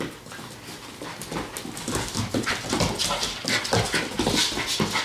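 Eight-week-old Standard Poodle puppies playing tug with a plush toy: puppy panting and small play noises, with quick irregular clicks and scrabbling of claws on the wooden floor. It grows busier and louder about two seconds in.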